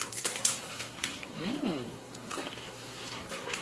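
Hand-cooked potato crisps crunching as several people bite and chew them, a dense run of sharp crackles. About halfway through, a short voice hum rises and falls.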